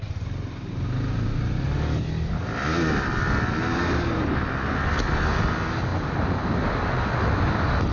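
Motorcycle engine running under way, its pitch rising and falling a few times as it accelerates, over a steady low rumble and a continuous rushing noise.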